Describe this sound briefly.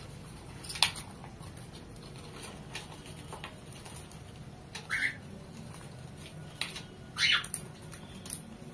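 Cockatiels feeding on the floor: scattered light ticks and clicks of beaks pecking at seeds and a snack wrapper.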